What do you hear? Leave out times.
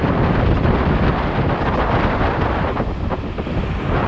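Loud, steady wind rushing over the microphone of an electric scooter riding along a road at speed, swelling and easing a little. There is no engine sound.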